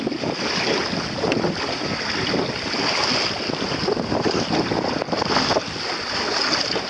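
Wind on the microphone over choppy water splashing against the hull of a small sailing dinghy under sail. A person's voice starts near the end.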